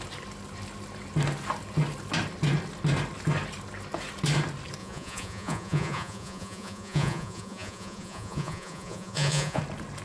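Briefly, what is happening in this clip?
Metal spoon stirring a thick coconut-milk curry stew in a frying pan: wet sloshing of the sauce with irregular knocks and scrapes of the spoon against the pan.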